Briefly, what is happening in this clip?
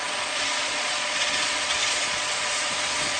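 A steady electrical or mechanical hum with hiss and several faint steady tones, with a few light taps and clicks now and then.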